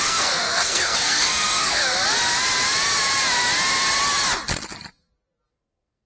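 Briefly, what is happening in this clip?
FPV drone's electric motors and propellers whining loudly, the pitch dipping and rising again and again as the throttle changes.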